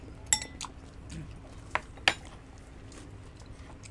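Metal spoon clinking against tableware: a few sharp, ringing clinks in the first two and a half seconds, over a faint steady hum.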